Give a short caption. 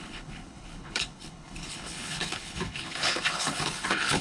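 Paper rustling and faint ticks as hands handle a small paper tag, slip it onto a paper clip and smooth the journal page.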